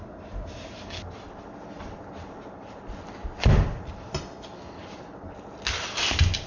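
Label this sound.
kitchen handling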